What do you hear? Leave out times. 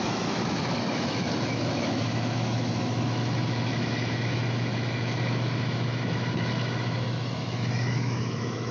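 Combine harvester running steadily as it cuts standing wheat.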